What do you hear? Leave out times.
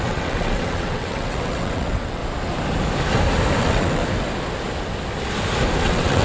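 Ocean surf.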